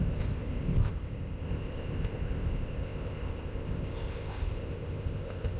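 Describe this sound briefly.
City bus heard from inside while running.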